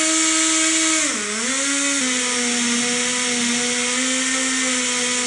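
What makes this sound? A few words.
pipe beveling machine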